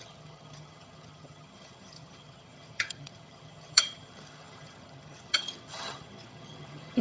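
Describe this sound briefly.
A metal fork clinking a few times against a plate while eating, over a steady low hum.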